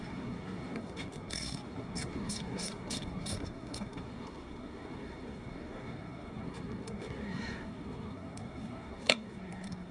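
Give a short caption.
Socket wrench on an extension running down the bolts of a new valve cover, with scattered ratchet clicks and metal clinks over a steady low hum.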